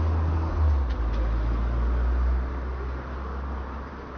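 City street traffic: a motor vehicle's low engine rumble over road noise, loudest in the first half and then easing off as it passes.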